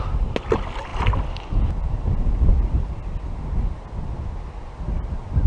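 Wind buffeting the action camera's microphone: a low, uneven rumble, with a few sharp clicks about half a second to a second in.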